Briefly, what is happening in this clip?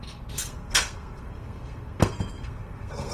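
Metal hitch hardware handled at a trailer hitch receiver: a few sharp metallic clinks and knocks.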